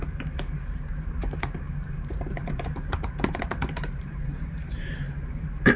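Typing on a computer keyboard: a quick, irregular run of key clicks, then a louder knock near the end.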